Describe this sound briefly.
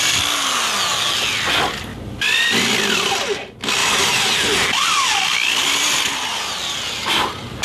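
Electric drill boring holes through purpleheart wood handle scales, run in four bursts with short pauses between. Its motor speed rises and falls as the trigger is squeezed and eased.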